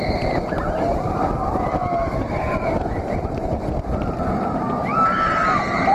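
Manta flying roller coaster train racing along its track, heard as a heavy rush of wind on the camera's microphone over the train's rumble. A wavering whine rides on top, fading early and coming back strongly near the end.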